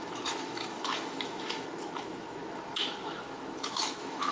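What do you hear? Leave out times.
XXtra Flamin Hot Doritos tortilla chips crunching as they are bitten and chewed close to the microphone, with the light clatter of chips being picked from a plate; sharp, scattered crunches at irregular intervals.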